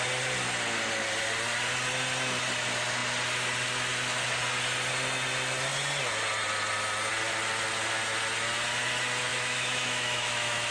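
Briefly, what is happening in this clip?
A Simson Star moped's small single-cylinder two-stroke engine is held at high revs as its rear wheel spins in a burnout.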